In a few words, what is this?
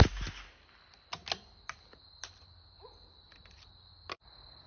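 rifle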